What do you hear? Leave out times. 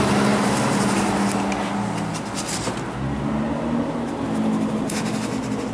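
A knife cutting and scraping through a thick white sole block, with scattered sharp clicks of handling.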